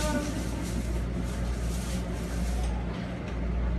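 A voice trailing off at the start over a steady low hum, with a high hiss that fades out about three seconds in.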